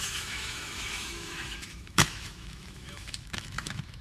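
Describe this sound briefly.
Inline skate wheels rolling on hard ground, with sharp clacks of landings and impacts. The recording changes abruptly several times, in a series of short clips.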